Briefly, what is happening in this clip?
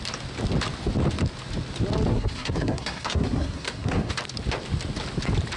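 Gusty storm wind buffeting the microphone, with many sharp ticks of rain striking close by.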